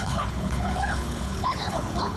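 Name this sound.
toy bat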